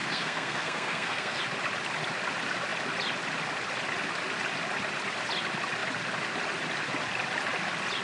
Aveize, France - Small river and birds
Small river is quite for the season.
Tech Note : Sony PCM-D100 internal microphones, wide position.